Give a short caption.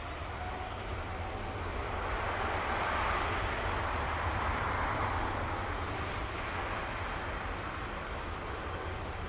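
Boeing 777-300ER's twin GE90 turbofans at takeoff power.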